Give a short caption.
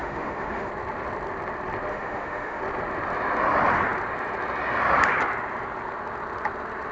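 Riding noise on a bicycle: steady rolling and wind noise on the microphone, with a few slow swells.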